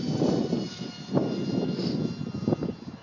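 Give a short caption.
Multiplex Funjet Ultra RC jet's electric motor and pusher propeller whining as the model flies passes, the pitch sliding down and up as it comes and goes. Surges of low rushing noise come and go through it.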